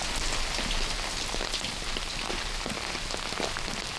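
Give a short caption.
Steady rain falling, an even hiss with frequent sharp taps of single drops landing close by.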